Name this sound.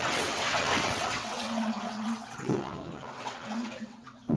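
bath water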